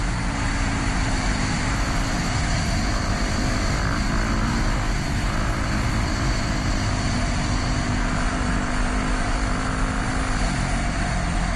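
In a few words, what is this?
dirt bike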